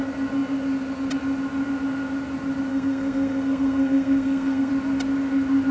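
Boeing 777-200 airliner taxiing close by, its twin turbofan engines at low taxi power giving a steady low hum with fainter higher whines, growing slightly louder about halfway through as it passes.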